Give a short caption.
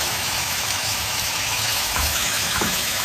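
Hot oil sizzling steadily in a frying pan as raw chicken liver pieces go in on top of fried onions, fenugreek leaves and mint.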